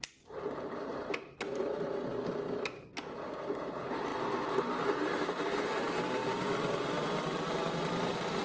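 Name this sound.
band saw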